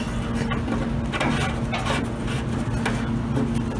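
Lawn tractor's metal oil dipstick being pushed back into its filler tube and handled, giving a few light clicks and taps, the sharpest about one and a half seconds in, over a steady faint hum.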